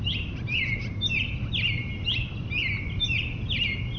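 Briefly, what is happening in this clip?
Magpie calling.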